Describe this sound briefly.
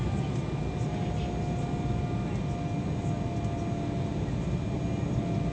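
Cabin noise inside an Embraer 190 airliner in flight on its descent: a steady rush of airflow and GE CF34 turbofan engine noise, with a few faint steady whining tones over it.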